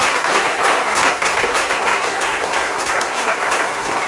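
Audience applauding: many hands clapping at once, a dense steady patter.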